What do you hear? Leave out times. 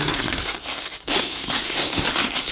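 Sealed plastic bags of LEGO pieces crinkling as they are picked up, shuffled and set down, in irregular bursts of rustling.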